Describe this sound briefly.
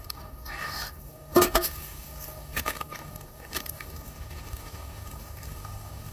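Green beans frying quietly in a pan on a small wood-burning camp stove, with a few clinks and knocks of the metal pan and its lid being handled.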